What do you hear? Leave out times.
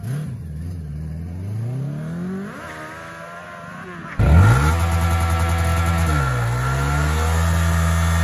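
Motorcycle engine revved up and down during a burnout.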